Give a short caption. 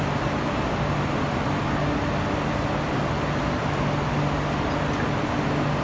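Steady steel-mill machinery drone with a low two-tone hum.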